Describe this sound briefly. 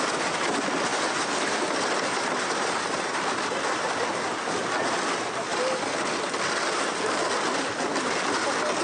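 Footsteps crunching on snow, a steady gritty noise of walking, with faint voices around.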